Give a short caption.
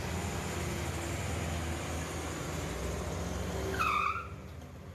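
Diesel trucks and other vehicles climbing a steep hairpin bend, their engines working under load with a heavy low drone.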